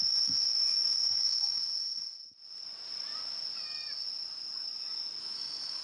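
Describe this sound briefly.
Insects trilling as one steady, high-pitched, unbroken chorus.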